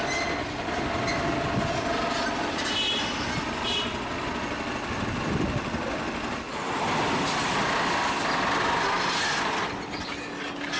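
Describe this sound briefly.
Loud, continuous vehicle and street noise.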